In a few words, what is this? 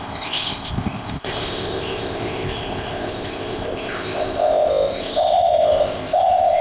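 dove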